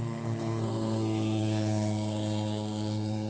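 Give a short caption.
Motorcycle engine running at steady revs.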